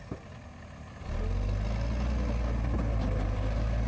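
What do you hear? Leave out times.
Case backhoe loader's diesel engine running steadily under load as the front bucket pushes and levels loose soil, its pitch shifting slightly as the throttle changes.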